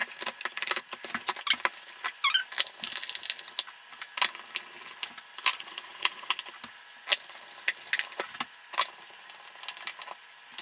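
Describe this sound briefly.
Scattered clicks, taps and scrapes of a BMW E30 instrument cluster's plastic housing being put back together and screwed up with a screwdriver, with a few short squeaks among them.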